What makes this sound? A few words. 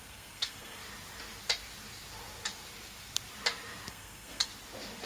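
clock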